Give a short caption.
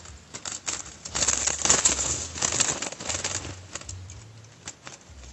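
A curió's wings fluttering and beating against the bars of a trap cage, in irregular bursts.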